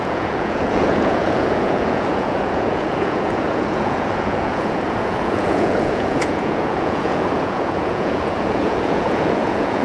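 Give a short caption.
Steady rushing of a fast mountain river running over rocks and riffles.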